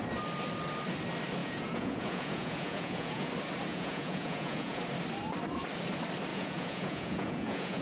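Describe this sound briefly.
Drums of a school marching band playing in the street, a dense steady clatter with a few louder crashes.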